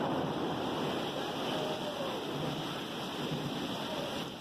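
Heavy rain pouring down onto a flooded street and pavement: a steady, dense hiss, a little louder in the first couple of seconds.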